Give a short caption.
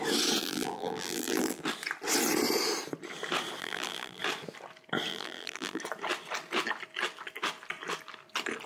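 A person eating.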